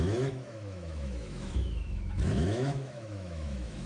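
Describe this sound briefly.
Sports car engines running loud and revving, across several cut-together clips.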